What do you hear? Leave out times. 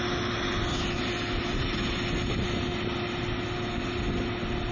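XCMG 1803BR motor grader's diesel engine running steadily under load while it grades the road, slowly fading as the machine pulls away, with gusts of wind on the microphone.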